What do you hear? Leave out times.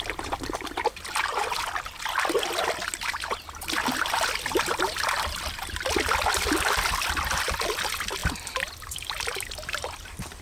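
Water splashing and sloshing in irregular bursts as a large scored fish is rinsed and rubbed by hand in shallow water.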